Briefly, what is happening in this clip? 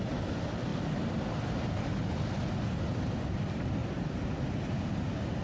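Heavy ocean surf breaking over an offshore rock ledge and reef: a steady, continuous rush of waves, with wind on the microphone adding a low rumble.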